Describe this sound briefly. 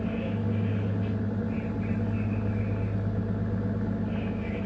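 A bunker tanker's diesel engine running steadily under way, a deep even drone heard on board.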